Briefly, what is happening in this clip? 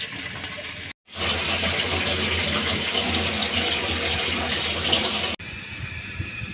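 Tap water running onto cut pointed gourd pieces in a plastic colander in a steel sink.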